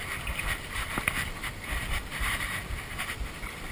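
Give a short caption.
Wind buffeting the microphone in uneven gusts, a rumble with a faint hiss over it, at the water's edge.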